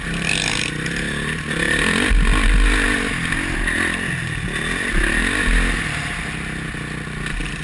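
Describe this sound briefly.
Honda CRF450R's single-cylinder four-stroke engine revving up and falling back again and again as the dirt bike is ridden hard over a dirt track. Wind buffets the helmet-mounted microphone with low rumbles and thumps.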